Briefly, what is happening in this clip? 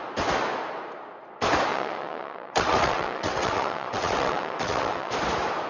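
9mm Ruger MAX-9 compact pistol firing a long string of single shots, each with a long echoing tail off the walls of an indoor range.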